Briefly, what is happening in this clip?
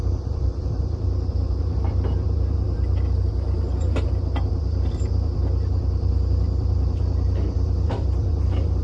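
Truck-mounted borewell drilling rig running steadily.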